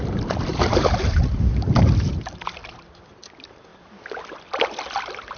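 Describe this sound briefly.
Repeated water splashing as a hooked Arctic char thrashes at the surface of shallow water while being landed by hand.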